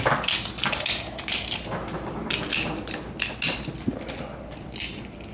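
Plastic Beyblade spinning top and its launcher being handled and fitted together in the hands: irregular small plastic clicks, taps and rattles.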